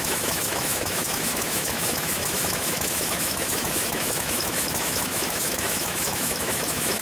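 Several vintage Japanese single-cylinder stationary kerosene engines running together, their exhaust pops overlapping into an irregular chuffing of several beats a second.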